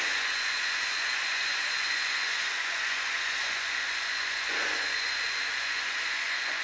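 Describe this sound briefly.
Steady steam hiss from Sierra Railway No. 3, a 4-6-0 steam locomotive standing with steam up.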